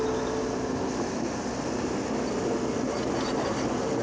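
Heavy diesel earthmoving machinery running steadily, with a steady whine over the engine noise that fades after a second or so and a few light clanks near the end.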